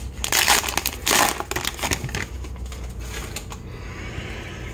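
Foil wrapper of a baseball card pack being torn open and crinkled, loudest in the first second and a half, then dying down to a few light rustles.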